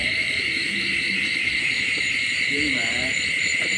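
Steady chorus of night insects, a dense high-pitched trill with a slight pulse. A short faint voice is heard about three seconds in.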